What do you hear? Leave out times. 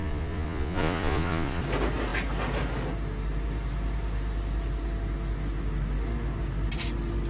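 Excavator engine running steadily, heard from inside the cab, while crushed stone pours out of the bucket at times.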